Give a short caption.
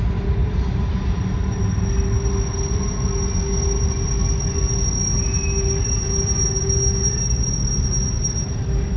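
Norfolk Southern freight train rolling around a tight curve: a steady rumble of the cars.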